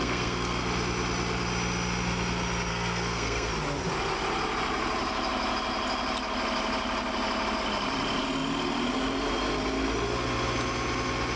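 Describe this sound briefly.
Mobile crane's diesel engine running.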